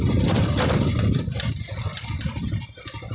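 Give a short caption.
Steady rumble of a small vehicle travelling on a gravel road, heard from on board: engine and tyre noise.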